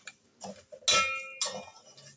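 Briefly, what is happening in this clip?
Metal spatula scraping and knocking against the side of a thin aluminium pot as dry sugar is stirred over low heat to melt and brown it. The knocks come irregularly, about nine of them, each leaving a short metallic ring.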